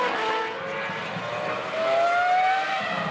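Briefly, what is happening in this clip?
Open-wheel BOSS GP racing cars (ex-Formula 1, GP2 and Auto GP single-seaters) at race speed, their engines revving high and dropping through gear changes as they pass one after another.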